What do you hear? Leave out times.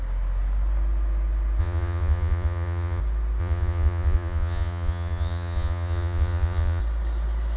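Heavy diesel engines of a wheel loader and a Tatra dump truck running loud with a deep steady rumble, the loader working against the stuck truck.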